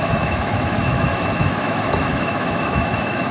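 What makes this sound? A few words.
background noise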